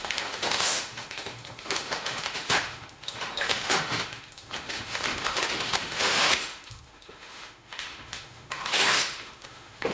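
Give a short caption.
A Bearded Collie ripping and crinkling shiny foil wrapping paper off a present with its teeth and paws.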